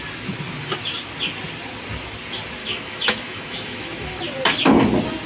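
Metal spoon and serving utensil clicking against a metal tray as cooked fish is arranged, with a louder clatter of metal on metal near the end. Small birds chirp repeatedly in the background.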